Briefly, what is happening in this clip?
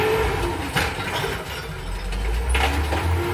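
Natural-gas garbage truck's engine revving up and down again and again as the truck lifts and empties recycling bins, with several sharp noises in between.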